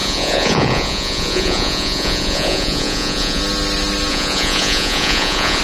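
Steady electrical hum with one sharp knock just under half a second in, while a large yellowfin tuna is being handled and cut open on the table.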